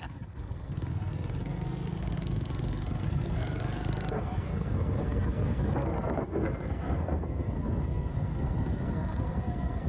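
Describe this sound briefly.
Riding on a motorcycle at speed.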